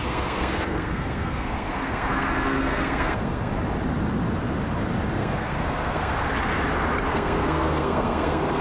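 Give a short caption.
Steady road traffic noise: car engines and tyre noise with no break.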